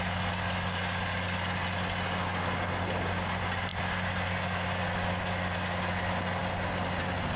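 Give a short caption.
Truck-mounted water well drilling rig running while it drills a well: a steady engine drone with a low hum that doesn't change.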